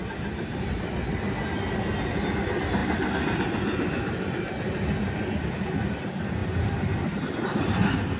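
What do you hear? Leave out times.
Double-stack intermodal well cars rolling past, their steel wheels rumbling and clattering steadily on the rails.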